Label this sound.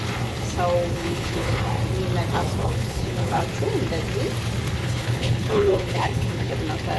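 frying pan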